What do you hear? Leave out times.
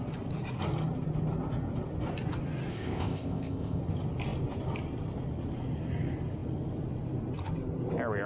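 Metal shopping cart being pushed over a store floor, its wheels giving a steady rolling rumble with scattered clicks and rattles.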